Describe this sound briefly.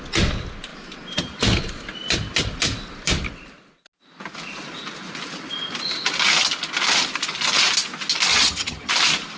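Repeated chopping blows from a blade striking wood.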